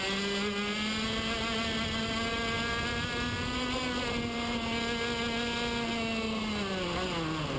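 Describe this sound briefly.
PRD Spec Senior racing kart engine running hard, heard from on board the kart.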